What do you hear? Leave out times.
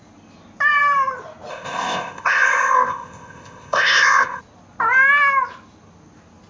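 Domestic cat meowing loudly and repeatedly, about a dozen drawn-out calls with a short pause before the last one, crying while left home alone.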